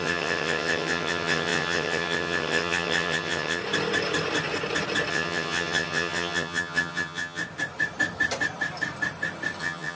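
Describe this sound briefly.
Crankshaft production machinery running.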